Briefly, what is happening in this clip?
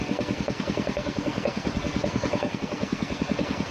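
Engine-driven portable circular sawmill running steadily while cutting a jackfruit heartwood beam, a drone with a fast even pulse.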